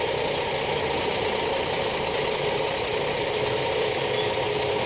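Diesel engine of a semi-tractor running steadily as the truck creeps forward hauling a mobile home.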